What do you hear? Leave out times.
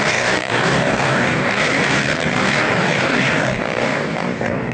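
Off-road racing engines, motocross bikes and racing quads, revving and passing, rising and falling in pitch.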